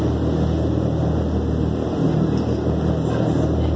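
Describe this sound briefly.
A boat's engine running steadily while under way, a low drone, with water rushing along the hull.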